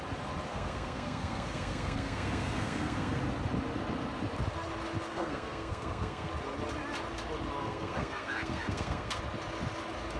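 Mitsubishi asphalt paver's diesel engine running steadily under load as the machine climbs the ramps onto a flatbed trailer. Several sharp metal knocks come in the second half.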